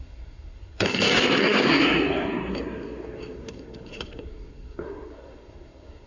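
A single sharp rifle shot from an FN SPR A3G, a .308 Winchester bolt-action rifle, about a second in. It is followed by a loud rolling echo that fades over about three seconds, with a few faint clicks near the end.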